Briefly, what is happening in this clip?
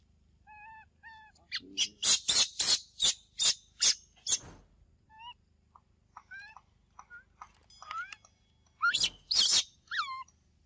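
Baby macaque crying: four bursts of shrill, rapid screeching.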